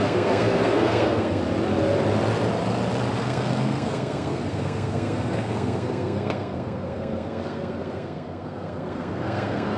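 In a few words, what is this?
race car engines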